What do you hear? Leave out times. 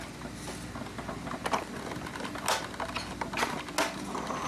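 A toy mixer truck rolling across a tiled floor, its wheels and plastic body rattling, with sharp knocks as it bumps into things and a whine that rises and falls a few times.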